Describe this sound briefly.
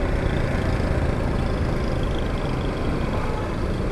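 TVS Apache RR 310's single-cylinder engine running at low speed in city traffic, with steady road noise.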